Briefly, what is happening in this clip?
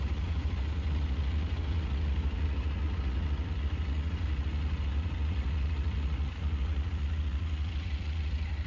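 Tractor engine running steadily under load, driving a tractor-hitched threshing machine as crop stalks are fed in.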